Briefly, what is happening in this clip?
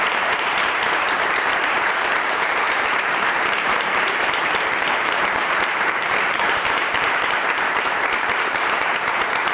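An audience clapping loudly and steadily.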